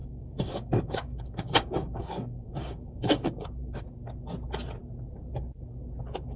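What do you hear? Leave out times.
Cardboard jigsaw puzzle pieces being handled: irregular light clicks, taps and short scrapes as pieces are slid about and pressed into place, over a faint steady hum.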